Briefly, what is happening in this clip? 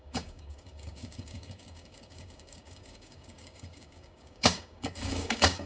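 Sewing machine stitching a repair seam in pyjama-pant knit fabric.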